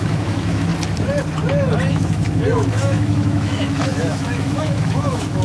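A boat's engine running steadily at idle, with faint short calls of voices over it.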